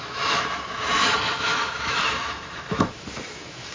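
Rotary cutter rolling through fabric on a cutting mat, a scratchy scraping that lasts about two and a half seconds, then a single sharp tap about three seconds in.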